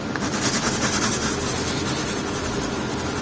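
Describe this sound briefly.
Brown coloured pencil shading on paper, a faint scratching of the lead across the sheet.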